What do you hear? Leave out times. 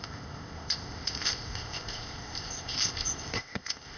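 Dry grass and brush crackling and snapping as someone pushes through it on foot.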